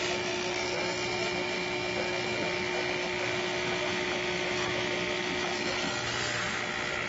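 Fog machine's electric pump humming steadily. It is the faulty pump, which the owner finds gives little pressure.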